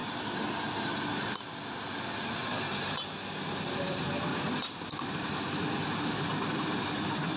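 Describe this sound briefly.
Sledgehammer blows on a steel splitting tool set against a boulder, splitting the stone by hand.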